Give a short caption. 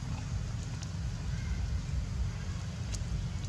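Steady outdoor background noise: a low rumble with a light hiss over it, and a few faint ticks.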